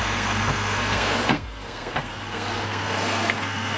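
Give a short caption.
Numatic Henry cylinder vacuum cleaner running, its motor giving a steady suction roar with a low hum as the nozzle works the carpet.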